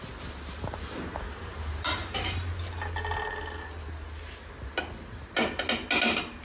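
Light clicks and clinks of kitchen things being handled on a counter: one sharp click about two seconds in, then a cluster of clinks between about five and six and a half seconds in, over a faint low hum.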